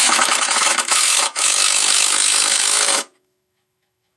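Cordless drill running, its bit drilling through a thin aluminum cover plate. The noise is steady, dips twice near the middle, and stops suddenly about three seconds in.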